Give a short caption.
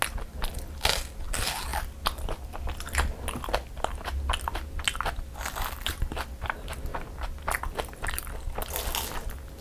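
Chewing and wet mouth sounds of a person eating soft luchi soaked in butter chicken gravy and chicken drumstick meat, with frequent irregular smacking clicks. A steady low hum runs underneath.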